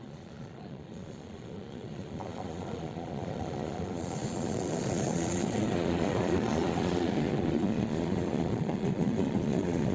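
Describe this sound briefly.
Neel Sagor Express passenger train rolling along the station track, with wheels clattering over the rail joints and occasional wheel squeal.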